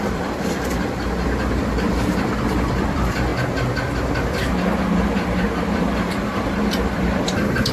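Eating rice and fish curry by hand from steel plates: scattered light clicks and ticks of fingers, food and chewing, over a steady low background hum.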